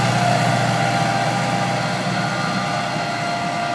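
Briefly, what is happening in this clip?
Kubota M135GX tractor's diesel engine working under load as it pulls a four-furrow Pöttinger plough through the soil.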